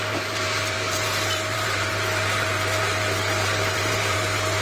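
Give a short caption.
Electric motor running a homemade plastic pelletizing machine through a belt and reduction gearbox: a steady machine hum with a steady whine.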